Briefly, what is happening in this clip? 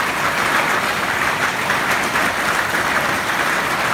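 Hailstorm: hailstones falling hard, a loud steady clatter of countless small hits on the ground and the surfaces around.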